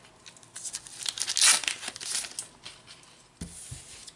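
Foil sticker packet crinkling and tearing as it is opened by hand and the stickers are pulled out, in irregular rustling bursts. Two soft low bumps follow near the end.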